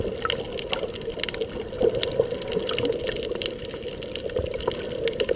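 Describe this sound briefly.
Water moving around a camera held underwater: a steady watery wash with many small clicks and crackles scattered through it.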